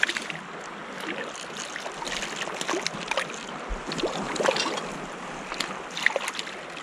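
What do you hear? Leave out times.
Small river running, its water gurgling steadily with many short, irregular splashes and trickles.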